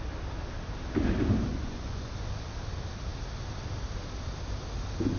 대한민국 서울특별시 서초구 양재2동 233 여의교 - Yangjae Citizens Forest, Yeoui Bridge, Low Rattling noise
Yangjae Citizens Forest, Yeoui Bridge, Low putter sound at bridge underway